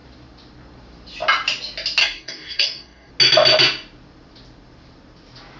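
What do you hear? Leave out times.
A spoon clinking and tapping against a glass salad bowl while thick mayonnaise is spread over a salad layer. The clinks are scattered.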